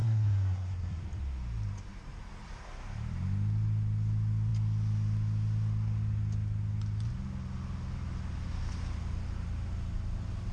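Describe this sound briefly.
Hyundai HB20 1.6 four-cylinder engine through an aftermarket sport muffler exhaust, building revs and easing off several times while driving.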